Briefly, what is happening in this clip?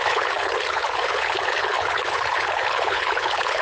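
Running water trickling and splashing steadily, without a break.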